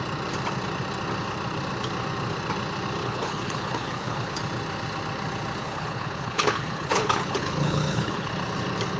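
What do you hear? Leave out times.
John Deere 6115M tractor's diesel engine running steadily under load, powering the hydraulic crane of a forestry trailer, with a few steady tones over the engine hum. Short knocks and clunks of the grapple and logs come in clusters.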